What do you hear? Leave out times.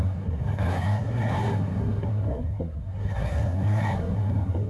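1995 Ford Bronco's 5.0L V8 running through a dual exhaust with a Flowmaster Super 10 muffler and flat tips. It idles with a deep, steady rumble that grows louder.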